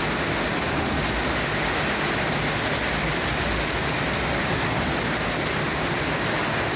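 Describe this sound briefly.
Steady rain falling outside a window, an even, unbroken hiss with no separate drops or gusts standing out.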